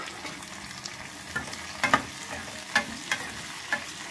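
Sliced onions and green capsicum sizzling in hot oil in a metal kadai, a steady hiss, while a steel spoon stirs them and clinks and scrapes against the pan several times, loudest about two and three seconds in.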